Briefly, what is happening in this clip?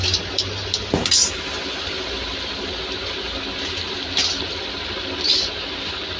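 Raw eggs being tapped and cracked one by one on the metal rim of a pan of simmering curry gravy: scattered sharp taps and cracks over a steady background hiss.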